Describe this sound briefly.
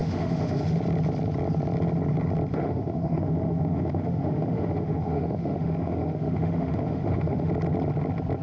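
A vehicle's engine running steadily with road and wind noise, heard from an onboard camera.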